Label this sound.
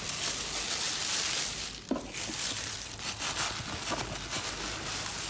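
wrapping paper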